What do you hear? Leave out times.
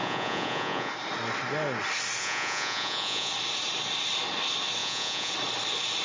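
Oxy-acetylene cutting torch hissing as it blows a hole through steel plate.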